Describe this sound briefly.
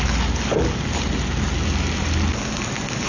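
A spatula stirring raw rice with vegetables and pork in a hot oiled nonstick pan.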